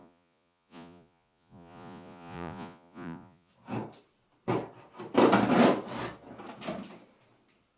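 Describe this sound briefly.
Box cutter slitting the packing tape on a cardboard carton, and the cardboard flaps being pulled open: a series of irregular scraping rasps and knocks.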